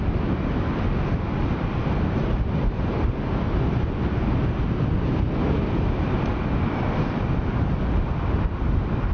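Wind buffeting the microphone in a loud, steady low rumble, mixed with the engine noise of an Airbus A320-214's CFM56 turbofans on final approach.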